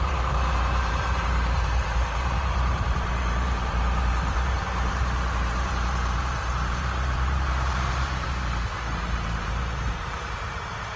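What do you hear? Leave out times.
International 1066 tractor's turbocharged six-cylinder diesel running steadily as the tractor drives.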